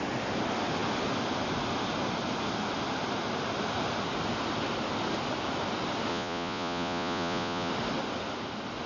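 Steady rushing of Stigfossen, a tall mountain waterfall, heard close by; it gets a little quieter near the end.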